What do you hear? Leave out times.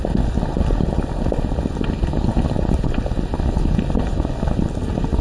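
Bubbling lava ambience: thick, irregular bubbling with many low, dull pops over a steady low rumble.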